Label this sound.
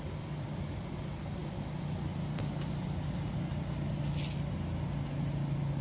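engine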